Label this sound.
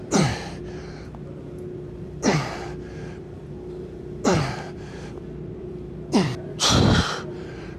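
exertion breathing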